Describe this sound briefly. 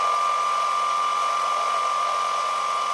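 TV-16 benchtop lathe running, its turning tool cutting a small steel blank down to a thin shaft for a screw, with a steady whine over the hiss of the cut.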